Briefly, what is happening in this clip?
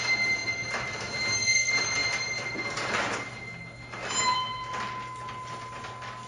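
Free improvisation on percussion and double bass: scraping and rubbing noises under held ringing tones.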